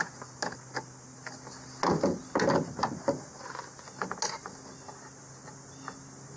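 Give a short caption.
Screwdriver driving screws into the metal hinge of a plastic RV roof vent lid, with handling knocks of the lid: a run of small, quick clicks.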